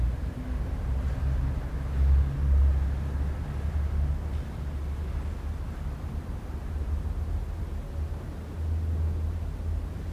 Bleialf, Deutschland - Geräusche in der Kirche / Sounds in the Church
Geräusche in Sankt Maria Himmelfahrt, Schritte, Autos draußen.
Noises in St. Mary of the Assumption, steps, cars outside.
Bleialf, Germany